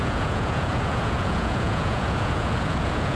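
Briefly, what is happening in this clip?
Altus motorglider in flight: a loud, steady, unchanging rush of flight noise, airflow and machine noise blended together.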